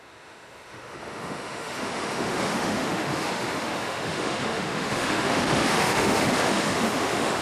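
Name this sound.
ocean waves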